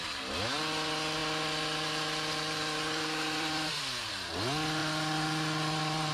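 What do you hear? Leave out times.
Stihl HS56C gas hedge trimmer's small two-stroke engine running at full throttle while cutting a shrub.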